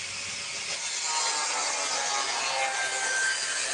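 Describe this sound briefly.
Angle grinder cutting a thin steel drum. Its whine sags and recovers as the disc bites into the metal, and it eases off briefly a few times.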